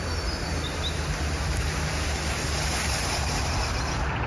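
Wind rushing over the microphone: a steady, noisy rumble that rises and falls a little, with no train passing.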